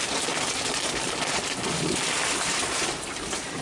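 A crowd of raccoons eating scattered dry food: a busy patter of crunching and small clicks, with a few faint low calls among them.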